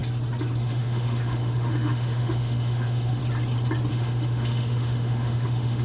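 Bathroom sink tap running steadily into the basin, over a steady low hum.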